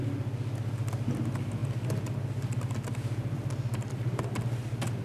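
Laptop keyboard being typed on to log in: scattered, irregular key clicks over a steady low hum.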